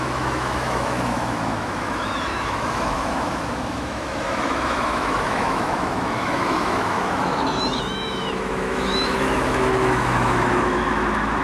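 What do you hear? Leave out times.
Steady road traffic noise, with a tiny kitten's faint, high-pitched meows.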